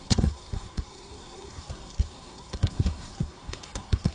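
Computer keyboard keys being pressed, a scattering of separate clicks with a small run of them in the second half, over a steady electrical hum.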